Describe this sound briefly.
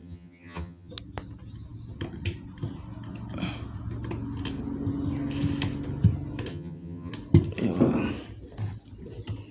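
Scattered clicks and rattles of wires and plastic connector plugs being handled and pulled from a CRT TV's circuit board.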